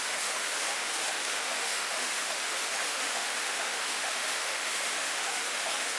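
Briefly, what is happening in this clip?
Heavy rain falling steadily onto a wet surface: a dense, even hiss of drops with fine individual splashes, no letting up.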